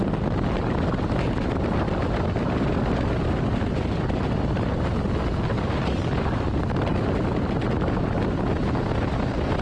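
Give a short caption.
Steady wind rush buffeting the microphone on a Can-Am Ryker Rally three-wheeler riding at road speed, with the machine's engine and road noise underneath.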